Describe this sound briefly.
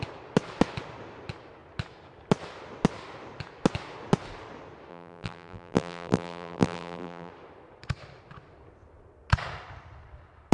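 Fireworks display.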